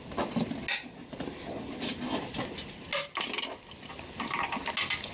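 Handling noise as a fabric cat harness is put on a cat: rustling with a few sharp clicks and knocks, the loudest about a second in and again past the middle.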